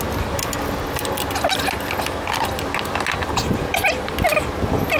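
Scattered light clicks and taps of metal parts being handled as a diesel injection pump is worked into place in the engine valley, with a few short squeaks in between.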